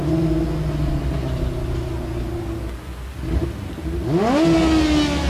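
Micro midget race cars' 600cc motorcycle engines idling, with one engine revved sharply about four seconds in and then easing back down.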